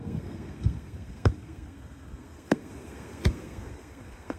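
Aerial fireworks shells bursting overhead: four loud bangs about a second apart, with a few fainter pops between them.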